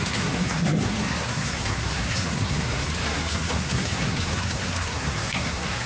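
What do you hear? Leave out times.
Steady rain splashing on a wet paved surface.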